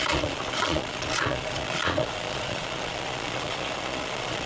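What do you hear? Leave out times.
Kitchen knife chopping a carrot on a wooden chopping board.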